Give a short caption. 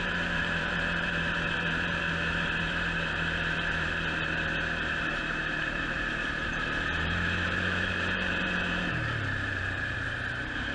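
Quad bike engine running while ridden along a street, with wind noise on the microphone.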